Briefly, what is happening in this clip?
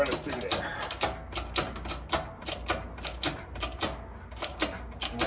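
Hand-worked steel bench press pressing a tape-wrapped copper coin ring into a die.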